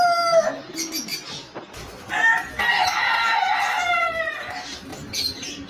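A rooster crowing twice: the end of one long crow trailing off about half a second in, then a second long crow from about two to four and a half seconds in, its pitch dropping at the close.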